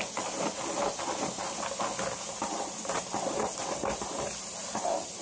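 Scissors snipping through the edge of a padded paper mailer, an irregular run of short cuts with paper crinkling between them, and one louder snap about three and a half seconds in.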